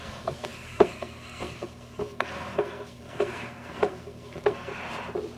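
A screwdriver working a Torx T25 screw in the vacuum's plastic housing: faint, small clicks about three a second with light scraping between them.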